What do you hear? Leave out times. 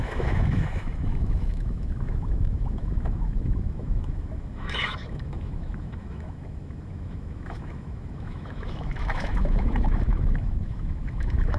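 Wind buffeting the microphone over water moving against a plastic fishing kayak, with several short, louder splashing bursts.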